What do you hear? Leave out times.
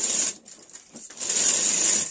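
Domestic straight-stitch sewing machine stitching kurta fabric to a buckram collar piece, run in short starts and stops: four short runs.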